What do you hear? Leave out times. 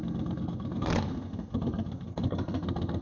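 Yamaha Stryker's V-twin engine through a Vance & Hines Twin Slash Staggered exhaust, with freshly fitted header gaskets.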